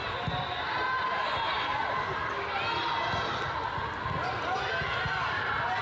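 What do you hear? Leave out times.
Busy indoor volleyball-hall ambience: many voices chattering at once, with sneakers squeaking on the court and occasional thumps of the ball being hit, all echoing in the large hall.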